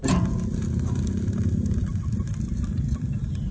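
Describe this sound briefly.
Chicken feet sizzling and crackling on a grill over a fire.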